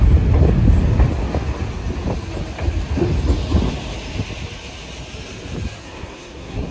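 New York City subway train running on the tracks, its wheels clacking over rail joints, with a low rumble that dies away steadily over several seconds.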